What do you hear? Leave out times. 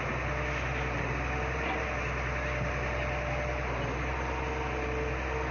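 Excavator's diesel engine running steadily under load, with a steady whining tone from the hydraulics as the boom lowers the bucket into the riverbank mud. A few faint knocks.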